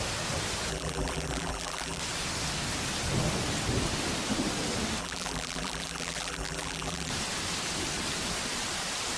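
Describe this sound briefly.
Heavy rain on a corrugated tin roof and foliage, a steady dense hiss with water pouring off the roof edge. Low rumbles rise over it.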